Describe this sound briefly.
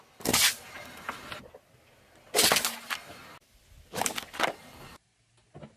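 Car tyre rolling over and crushing objects on asphalt, among them potatoes, a liquid-filled packet that bursts, and a paper plate of candy-coated chocolates: a series of about five cracking, crunching bursts, each cutting off abruptly.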